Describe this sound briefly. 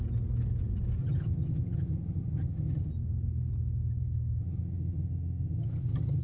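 Mitsubishi 3000GT VR4's twin-turbo V6 engine running steadily while the car moves.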